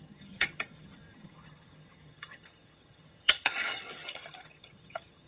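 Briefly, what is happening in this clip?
Metal ladle clinking against the soup pot and ceramic bowls while tteokguk is served: about five sharp clinks.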